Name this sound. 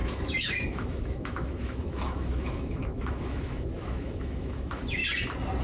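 parrot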